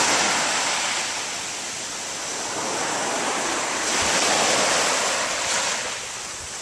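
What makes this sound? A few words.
ocean waves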